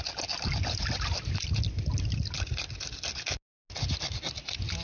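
Knife blade scraping scales off a fish held in shallow water, in quick repeated strokes with small splashes and trickling water. The sound cuts out briefly about three and a half seconds in.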